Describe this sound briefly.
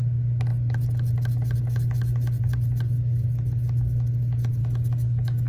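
Wooden popsicle stick stirring inside a small glass jar, with irregular light ticks and scrapes against the glass as oil paint is mixed into mineral spirits. A steady low hum runs underneath and is the loudest sound.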